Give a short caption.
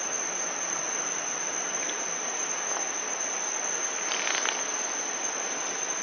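Steady high-pitched chorus of rainforest insects.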